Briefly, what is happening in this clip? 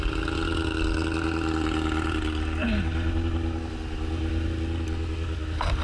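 Sport motorcycle engine running at low revs while the bike is eased along through snow.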